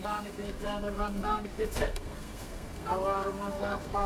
Soundscapes > Urban
LNDN SOUNDS 036
Recordings from near a street market stall in a mostly Indian / Bangladeshi neighborhood of London. Quite noisy and chaotic. Unprocessed sound, captured with a Zoom H6
bustling, city, london, market, neighbourhood